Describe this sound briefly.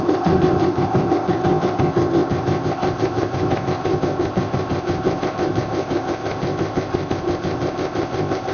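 CNY E900 computerized embroidery machine stitching a test design: a steady, rapid needle rhythm under a motor whine.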